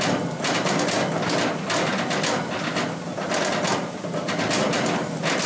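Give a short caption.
Guinea pig at the wire bars of its cage, making a low, continuous vocal rumble, with irregular sharp clicks and rattles from the bars as it pushes and gnaws at them to get out.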